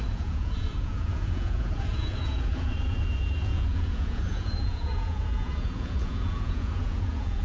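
Street traffic: a steady, loud low rumble of motor vehicles, with a few faint thin tones above it.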